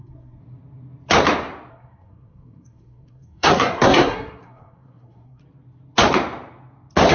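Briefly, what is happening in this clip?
9mm Glock pistols fired at an indoor range.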